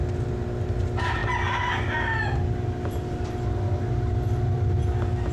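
A rooster crows once, a call of just over a second starting about a second in and falling away at the end, over a steady low hum.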